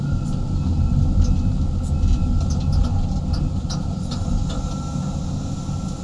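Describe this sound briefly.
35-ton excavator's diesel engine and hydraulics running under load, heard from inside the cab, with scattered clanks and scrapes as the bucket digs through dirt and rocks.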